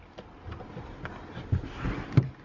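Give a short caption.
Scattered thumps and knocks of someone moving about in a car's front seat.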